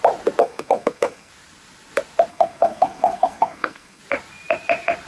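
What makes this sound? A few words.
fidget toy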